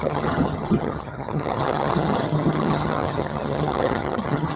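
Sea water sloshing and splashing close to the microphone, in irregular surges, with wind buffeting the microphone.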